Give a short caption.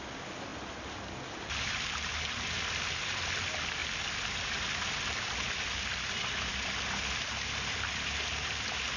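Fountain water spraying and splashing in a steady hiss.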